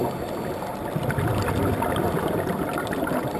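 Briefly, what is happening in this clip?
Underwater breathing of a scuba diver on a regulator.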